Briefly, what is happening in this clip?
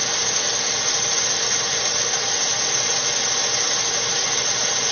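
A steady hum with a loud high-pitched hiss that does not change.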